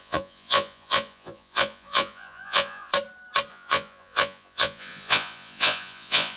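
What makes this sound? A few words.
bamboo knocking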